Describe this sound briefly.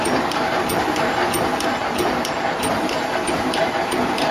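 Automatic welded wire mesh machine (roll type) running.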